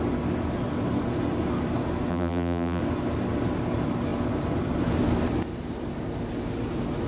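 Steady mechanical hum with a constant low drone, and a faint high-pitched pulsing repeating a little under twice a second. The hum drops slightly about five and a half seconds in.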